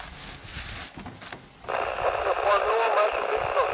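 Indistinct, muffled voices with a narrow, radio-like sound, starting about two seconds in after a short stretch of noise with a few knocks.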